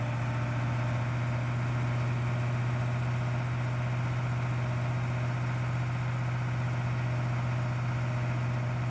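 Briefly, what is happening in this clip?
Caterpillar 3208 V8 diesel engine of a digger derrick truck running steadily while the hydraulic boom is worked.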